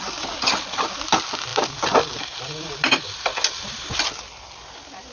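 A spoon scraping and knocking against the side of an aluminium pot while cooked vermicelli is stirred: a string of sharp knocks for about four seconds, then it goes quieter.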